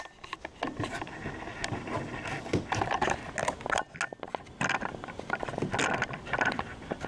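Irregular clicks, knocks and crinkles of hands handling things on a kitchen counter, including a plastic bag of mini bell peppers, with a few sharper knocks in the second half.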